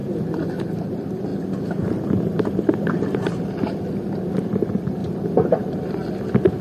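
Boat engine running with a steady low hum. A few sharp clicks and knocks over it, the loudest near the end.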